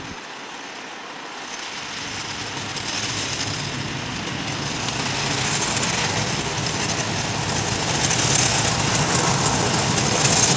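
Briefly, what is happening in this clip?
Class 56 diesel locomotive approaching and passing at the head of a freight train, its engine sound growing louder.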